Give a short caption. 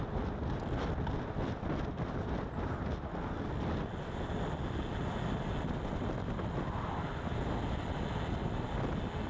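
Wind buffeting the microphone of a camera on a moving road bicycle: a loud, steady low rumble with tyre and road noise and small knocks from the bike running through it.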